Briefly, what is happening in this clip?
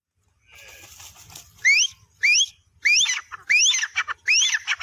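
Gray francolin calling.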